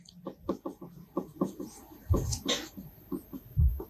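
A marker pen writing on a white board: short scratches and taps of the tip, several a second. A couple of louder low thumps come about halfway and near the end.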